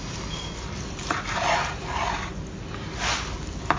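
Long knife slicing through smoked beef brisket on a wooden cutting board: faint, soft sawing strokes, with a couple of light clicks near the end.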